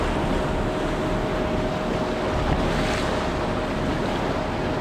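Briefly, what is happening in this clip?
Whitewater rapids of the South Fork Payette River at high water, a steady rushing roar of water around a raft, with wind rumbling on the microphone.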